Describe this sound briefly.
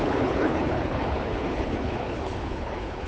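Airbus A330-202's General Electric CF6-80E1 turbofan engines rumbling as the airliner rolls out along the runway after landing, the noise fading gradually.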